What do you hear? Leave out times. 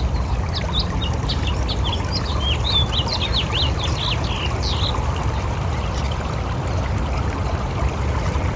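Birds chirping over a steady rushing, water-like noise and a low rumble, like a nature soundscape.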